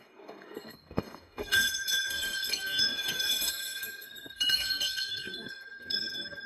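Small brass bells hanging at a stone shrine ringing, several at once: they are struck about one and a half seconds in, struck again near the middle, and the ringing fades away near the end.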